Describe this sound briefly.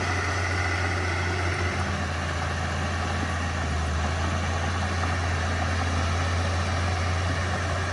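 Komatsu D31P bulldozer's diesel engine running steadily with a deep, even hum.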